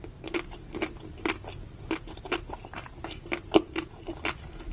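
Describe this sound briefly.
Close-miked eating of ruby-cocoa-coated ice cream bars: the thin chocolate shell cracking crisply at each bite, with chewing in between.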